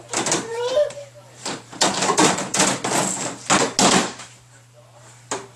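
A toddler's short babbled call, then a run of rattling and clattering as plastic toys and storage bins are handled, with a sharp knock about three and a half seconds in.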